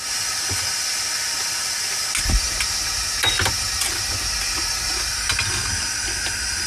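MSR camp stove burner running with a steady hiss, a low rumble joining about two and a half seconds in, while water heats to boil. A few sharp clicks or knocks, likely pot or lid handling, come through the hiss.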